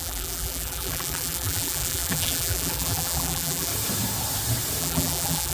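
Steady hiss of steam from a fired fire-tube steam boiler at working pressure, with a low rumble underneath.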